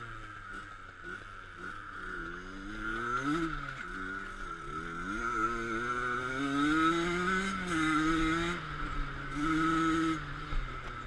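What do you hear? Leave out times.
Enduro dirt bike's engine heard on board while riding a gravel trail.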